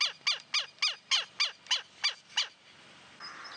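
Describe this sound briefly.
Green-barred woodpecker calling: two long runs of loud, rapid, evenly spaced calls.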